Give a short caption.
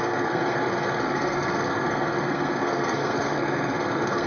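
Film projector running steadily: an even motor hum with the whir of the film transport, unchanged throughout.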